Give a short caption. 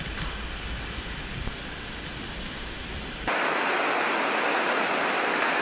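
Steady rushing of river whitewater through a rocky gorge, heard as an even noise.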